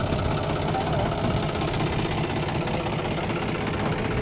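John Deere 5310 tractor's three-cylinder diesel engine idling steadily, with a regular ticking clatter.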